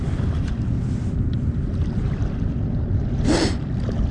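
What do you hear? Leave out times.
Steady low rush of wind on the microphone and fast-flowing river water.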